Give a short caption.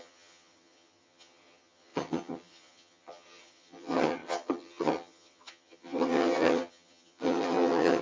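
A small cast-metal lathe accessory with handwheels being turned over and set down on a wooden workbench: several bursts of knocking and metal scraping on wood, the last two longer.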